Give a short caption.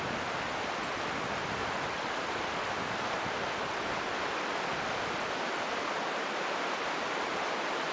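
Shallow river rushing steadily over rocks and rapids, an even, unbroken rush of water.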